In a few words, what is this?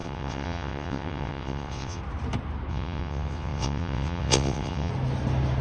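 car repair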